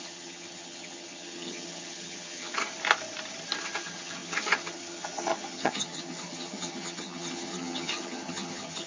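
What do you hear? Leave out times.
A spoon stirring and scraping a potato sabzi in a pan over the sizzle of hot oil, with frequent sharp clicks of the spoon against the pan. The clicking comes in two busy spells with a calmer stretch of sizzling between them.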